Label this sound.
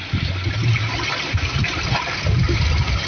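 waterfall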